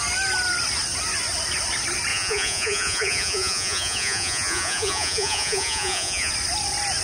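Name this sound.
bird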